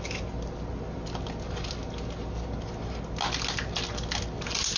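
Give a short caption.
A cardboard vinyl-record mailer being opened with scissors: packing tape slit and peeled off and plastic wrapping handled, in irregular rustling and ripping bursts with scattered snips and clicks.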